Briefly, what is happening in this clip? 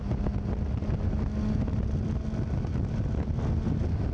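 Sport motorcycle cruising at speed: a steady engine drone that wavers slightly in pitch, under a constant rush of wind noise on the microphone.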